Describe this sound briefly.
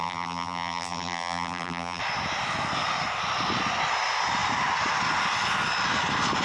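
Black Horse ViperJet RC model jet's turbine engine in flight.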